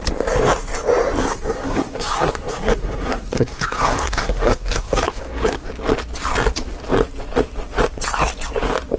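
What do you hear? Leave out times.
Soft foam ice being bitten and chewed, a continuous run of crisp crunches and crackles.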